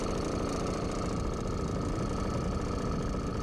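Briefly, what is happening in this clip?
Small outboard motor on an inflatable boat chugging steadily almost at idle, pushing the boat slowly at trolling speed.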